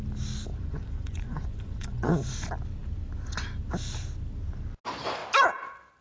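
Small senior dog barking once, a sharp loud bark about five seconds in. Before it there is a faint steady hum with soft clicks and one short quiet whine.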